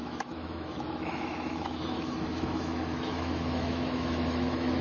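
A steady low mechanical hum with a steady tone in it, and a single sharp click about half a second in.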